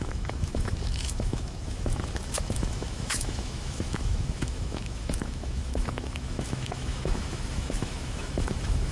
Skov, Tårngade, Struer, Denmark - Dry leaves on Tårngade, Struer (left side of street) 1 of 2
Start: Søndergade/Tårngade
End: Tårngade/Ringgade